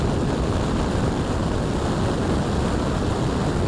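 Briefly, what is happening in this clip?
Wind rushing over the microphone of a bumper-mounted camera on a BMW E30 325is at track speed, with the steady drone of the car's straight-six engine and road noise underneath. The noise eases briefly a couple of times.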